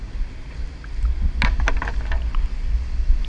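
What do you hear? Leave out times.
Steady rush of a large whitewater rapid in high water.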